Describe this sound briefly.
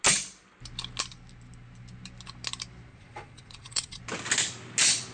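Sharp metallic clicks and clacks of a Beretta pistol and gear being handled.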